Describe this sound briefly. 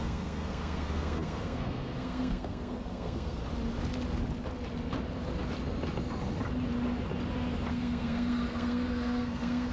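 Volvo EC220 crawler excavator's diesel engine running under hydraulic load as the machine slews and works its boom and bucket, the engine note swelling and easing.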